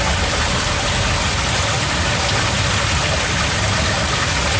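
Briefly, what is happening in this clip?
Small garden rock waterfall splashing and trickling steadily over stones into a pond.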